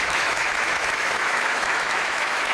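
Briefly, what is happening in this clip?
Theatre audience applauding.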